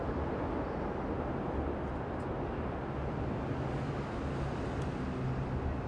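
Steady low rumble of distant traffic outdoors, with no single event standing out.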